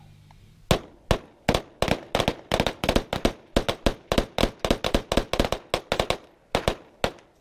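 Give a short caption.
A gun fired in rapid succession.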